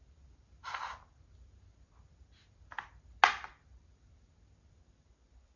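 A makruk (Thai chess) piece being moved on the board: a short swish about half a second in, then a light tap and a sharp click as the piece is set down on its new square about three seconds in.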